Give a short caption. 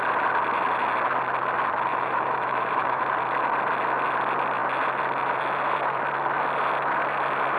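Two-stroke moped engine running at a steady cruising speed, mixed with steady wind and road noise.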